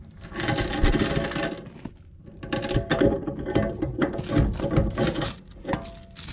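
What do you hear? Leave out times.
Heavy steel chain being pulled and handled around a tractor's rusty hitch plate: the links clink and rattle in irregular bursts.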